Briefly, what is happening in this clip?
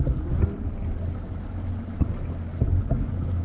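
Motor boat's engine running steadily at low cruising speed, a constant low hum, with water washing along the hull and wind buffeting the microphone.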